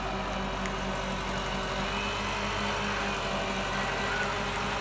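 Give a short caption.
Massey Ferguson 375 tractor's diesel engine running steadily, driving the hydraulics of a tractor-mounted backhoe as it digs.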